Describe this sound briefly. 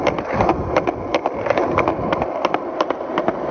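Skateboard wheels rolling over rough pavement: a loud, steady gritty roll with frequent sharp clicks.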